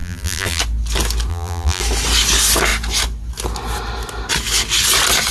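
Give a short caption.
Sheets of scrapbook paper rustling and sliding against each other as they are handled and leafed through, in short irregular swishes.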